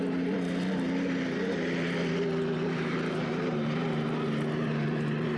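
Unlimited racing hydroplanes running past at speed, their turbine engines making a loud, steady drone whose pitch falls slowly as the boats go by.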